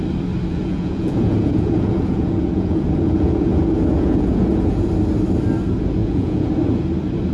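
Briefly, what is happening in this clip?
Steady running noise of a rail passenger car heard from inside as it travels along the track.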